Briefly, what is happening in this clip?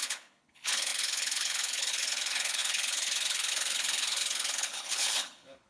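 A ratcheting tool working a stuck tractor fender bolt: a few short, sharp rattles.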